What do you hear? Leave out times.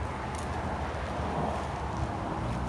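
Steady low engine hum and road traffic noise.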